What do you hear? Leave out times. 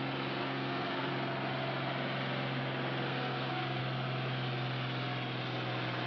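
International Harvester farm tractor's engine running flat out under heavy load as it drags a weight-transfer pulling sled down the track.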